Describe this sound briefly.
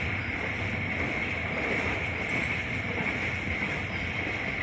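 Passenger train coaches running at speed, heard from an open coach window: a steady rush and rumble of wheels on rails, with scattered clicks of rail joints and a steady high-pitched tone throughout.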